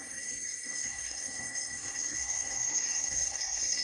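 Doosan CNC lathe spindle turning a tapered workpiece while the tool cuts its end: a steady machining whine with a high tone that slowly falls in pitch and grows louder about halfway through.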